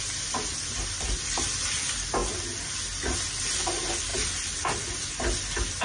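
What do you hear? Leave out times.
Smoked salmon and onion sizzling in a frying pan, with a wooden spoon scraping and knocking against the pan as it is stirred, in irregular short taps.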